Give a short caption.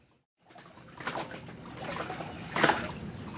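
Lake water lapping and splashing, with irregular wet slaps and drips.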